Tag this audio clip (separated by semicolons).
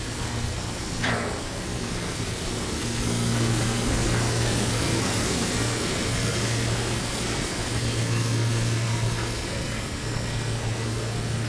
birds; Bog; Countryside; Field; lake